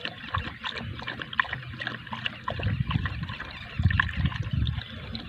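Thin stream of water trickling and dripping from the spout of a miniature DIY hand pump into a small clay dish, a steady run of little splashes.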